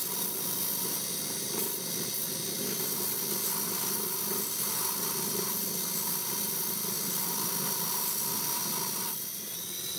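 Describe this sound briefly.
A lathe spinning a sanding disc in a drill chuck, with a small metal part of a Stanley 110 block plane pressed against the abrasive.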